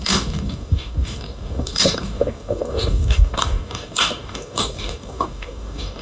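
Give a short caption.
Close-up mouth sounds of a person eating rice with chole and puri by hand: chewing with wet smacks and irregular sharp clicks.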